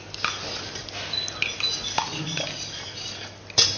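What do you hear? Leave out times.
Metal whisk stirring in a stainless-steel saucepan.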